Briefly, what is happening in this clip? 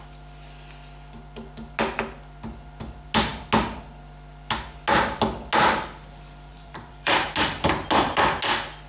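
Small ball-pein hammer tapping on pliers held against the split pin in a tractor front-hub castle nut, bending the pin's legs over. Sharp, ringing metal-on-metal taps: one or two lone taps early.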